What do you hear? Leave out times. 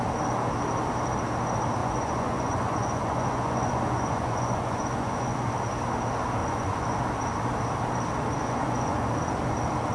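Insects chirping steadily at one high pitch, over a low steady hum.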